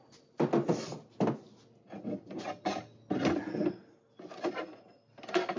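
Handling noise: a string of about six short knocks, clicks and rustles as hand tools are moved about and put down.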